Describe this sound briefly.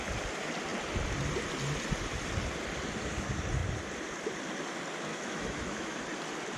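Small moorland stream running over rocks: a steady rush of water.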